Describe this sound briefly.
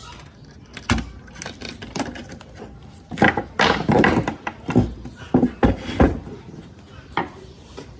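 Irregular clicks, knocks and rattles of rusty metal parts, wires and a screwdriver as an old paper laminator is taken apart by hand.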